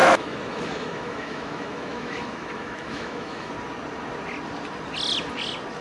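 Cog railcar's running gear passing at close range, a loud rumble with a steady tone on top, cut off suddenly under half a second in. Then a quieter steady outdoor background with a few short bird chirps, two clearer ones near the end.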